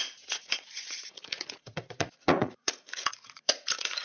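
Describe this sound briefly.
Close-miked kitchen prep sounds in quick succession: sharp clicks, knocks and clinks of bowls and utensils handled over a wooden cutting board.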